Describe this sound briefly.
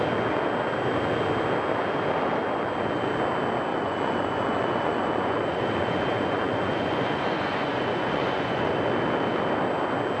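Electric motor and propeller of a Sky Surfer RC glider whining steadily under heavy wind rush on its onboard camera.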